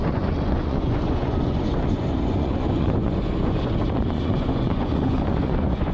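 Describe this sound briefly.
Heavy tow truck driving, its engine and road noise steady and loud with wind on the microphone. A faint high whine rises and falls in pitch several times.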